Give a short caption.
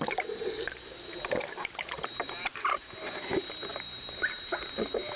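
Sea water splashing and lapping in small, irregular splashes and knocks, as snorkelers kick with fins at the surface.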